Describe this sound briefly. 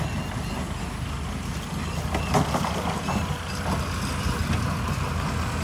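A steady low engine hum that grows gradually louder, with scattered light clicks over it.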